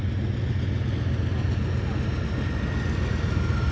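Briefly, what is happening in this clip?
Amtrak GE Genesis diesel locomotive hauling a passenger train across a steel girder bridge.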